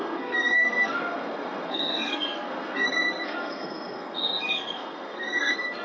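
Metal playground swing squeaking at its pivots as it swings back and forth, a high squeal on each pass. The squeals alternate between a level one and a falling one, about one every second and a quarter.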